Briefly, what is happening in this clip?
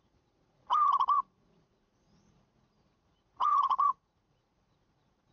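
Zebra dove (perkutut) calling.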